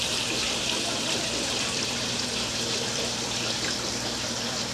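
Water running steadily, with a faint low hum underneath.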